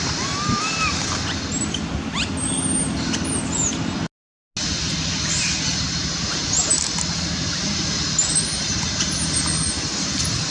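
Outdoor ambience under a tree canopy: a steady hiss with faint high steady tones and a few short chirping calls. The sound cuts out completely for about half a second partway through.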